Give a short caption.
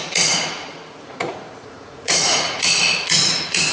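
Ball-peen hammer tapping a punch to drive a slitted spring pin into a shift rail of a Borg-Warner T18 transmission's steel top cover: sharp metallic taps, each with a short ring.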